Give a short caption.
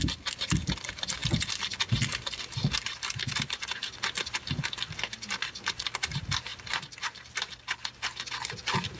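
Stainless steel worm-drive hose clamp being handled and fed around a patched pipe by rubber-gloved hands: rapid, irregular metallic clicks and rattles of the band, with occasional soft thuds of handling.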